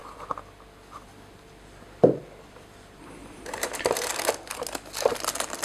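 Handling sounds from unboxing a handheld radio: a few light plastic clicks, a single sharp thump about two seconds in, then plastic packaging crinkling and rustling through the last two seconds.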